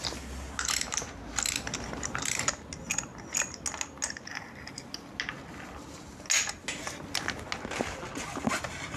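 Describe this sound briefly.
Metal hand tools clinking and clicking against a motorcycle engine's spark plug well as a spark plug socket and extension are fitted and turned.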